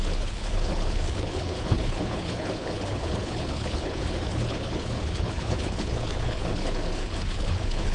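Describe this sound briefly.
Heavy rain falling on a car's roof and windshield, heard from inside the cabin as a steady hiss with fine pattering, over a low road and engine rumble from the moving car.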